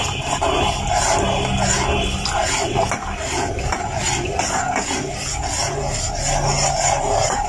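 Metal spoon stirring and scraping around a metal saucepan of hot milk, in repeated strokes with a few sharp clicks against the pan. The mixture is being stirred without pause as the strawberry custard paste goes in, so that it does not catch on the bottom.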